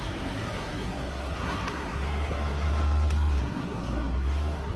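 Street traffic noise with a low vehicle rumble that swells about two seconds in and eases off after about a second and a half.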